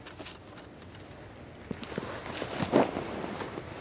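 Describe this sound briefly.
Small metal-framed folding chair being handled and opened: scattered sharp clicks and taps from its tubular frame.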